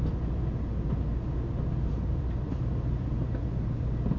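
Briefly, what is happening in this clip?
Steady low rumble inside a JR Kyushu 800 series Shinkansen car as the train runs along the station platform on arrival, with a few light clicks and knocks scattered through it.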